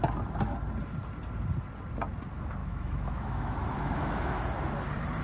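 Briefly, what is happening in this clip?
Heavy diesel earthmoving machinery running, a steady low engine drone.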